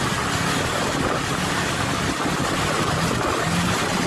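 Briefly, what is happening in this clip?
Vehicle engine droning at a steady pitch over continuous road and wind noise, heard from a moving vehicle on the highway.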